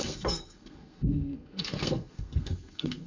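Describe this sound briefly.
A draft horse being harnessed in a wooden stall.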